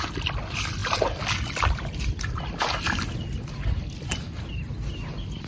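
Sea water splashing and sloshing close to the microphone in irregular strokes, over a steady low rumble.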